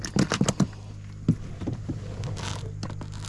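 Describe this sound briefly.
Speckled trout flopping on a fiberglass boat deck.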